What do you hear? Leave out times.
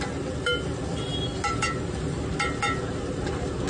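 Metal spatula clanking and scraping on a large flat metal griddle while chopping and spreading an egg mixture. There are about nine irregular strikes, each ringing briefly, over a steady background noise.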